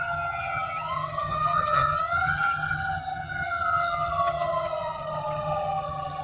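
Supercharger whine from a 2003 Mustang SVT Cobra's supercharged V8, which has a smaller aftermarket pulley, heard inside the cabin at low speed. The whine jumps up in pitch about three times and slides slowly down in between, over a steady low exhaust rumble from its Magnaflow cat-back.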